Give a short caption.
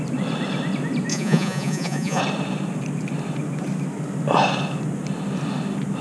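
A steady low hum with faint high chirps.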